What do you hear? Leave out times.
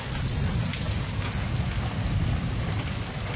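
Heavy rain pouring down steadily, with scattered sharp ticks of drops striking nearby.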